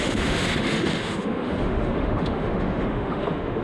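Wind buffeting the microphone and water lapping against a kayak hull, a steady rushing noise. It is brighter and hissier in the first second and a half.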